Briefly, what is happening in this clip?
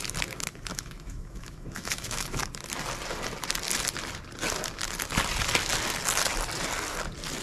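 Plastic zip-top bags crinkling and rustling as a hand picks through and shifts them on a table, in irregular bursts.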